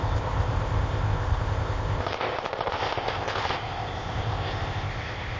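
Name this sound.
gunfire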